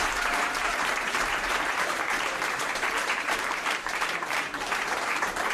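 Live studio audience applauding at a steady level as a performer is welcomed on stage.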